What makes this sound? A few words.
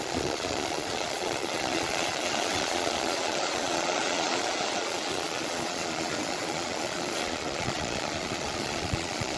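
surf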